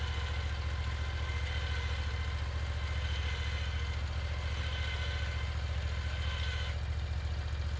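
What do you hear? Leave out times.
Portable band sawmill's engine idling steadily.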